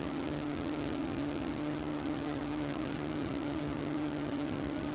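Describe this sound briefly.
Onboard sound of an electric-powered FPV model plane in cruising flight: a loud, steady rush of wind and propeller noise with a steady motor hum.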